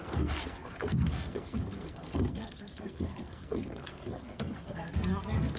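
Low rumble of an offshore fishing boat at sea, with wind buffeting the microphone in a few low thumps and faint indistinct voices.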